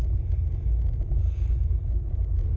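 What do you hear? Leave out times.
Steady low rumble of wind buffeting the microphone of a handlebar-mounted camera on a road bike climbing a mountain pass, mixed with road vibration through the bars. Faint scattered ticks sound throughout.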